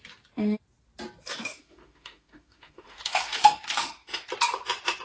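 A spoon clinking and scraping in a pitcher of iced drink, then, about three seconds in, a dense run of ice clinks and splashes as the drink is poured from the pitcher into a glass.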